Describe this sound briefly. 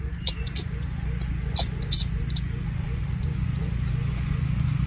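Baby monkey eating a banana: a few soft clicks and smacks of chewing.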